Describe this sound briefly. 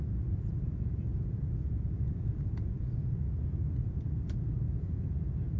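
Steady low rumble of engine and airflow noise inside the cabin of an Airbus A330-300 airliner descending on its landing approach, with a few faint clicks.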